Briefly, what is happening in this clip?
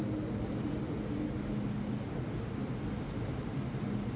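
MTR Metro Cammell EMU (M-Train) electric train departing an underground station: a steady rumble from the moving train, with a low hum running through it.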